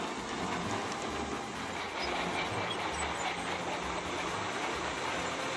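Combine harvester running in a wheat field: a loud, dense, steady mechanical noise with a low throb pulsing through it.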